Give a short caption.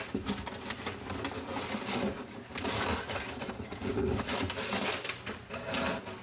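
A mailed package being cut and torn open by hand with a knife: irregular scraping, tearing and crinkling of tape, cardboard and paper, with a louder burst of tearing noise late on.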